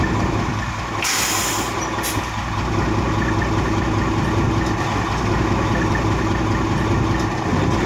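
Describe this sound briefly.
A heavy truck's engine running steadily.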